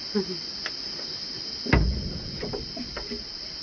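Continuous high-pitched insect drone, with a few scattered light knocks and one heavy thud about two seconds in.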